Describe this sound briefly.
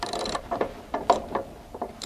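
Ratcheting wrench clicking in short, quick runs, swing after swing, as the sawmill's vertical mounting bolts are tightened down.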